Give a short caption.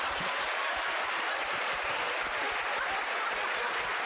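Studio audience breaking into steady applause, starting all at once.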